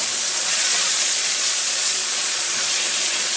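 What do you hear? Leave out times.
Canned tomatoes sizzling in a hot frying pan of fried onions and curry paste just after deglazing: a steady hiss of frying. A wooden spatula stirs the pan.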